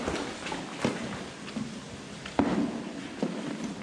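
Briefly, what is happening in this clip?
A long-handled scraper pushing wet manure along a concrete barn alley.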